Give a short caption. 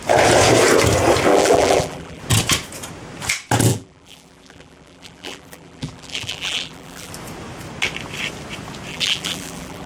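Hands working craft materials: rustling and crinkling.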